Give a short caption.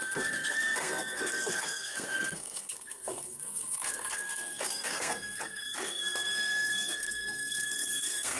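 Paver laying machine at work, with an irregular run of sharp metallic clicks and knocks over a steady high hiss.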